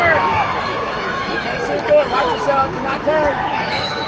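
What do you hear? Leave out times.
Arena crowd chatter and shouted voices around a wrestling mat.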